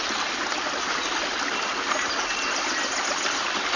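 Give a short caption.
Woodland stream running with a steady rushing noise.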